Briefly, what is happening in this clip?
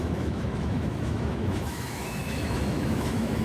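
Loaded rock hopper cars of a freight train rolling past in a steady rumble, wheels clacking over the rail joints.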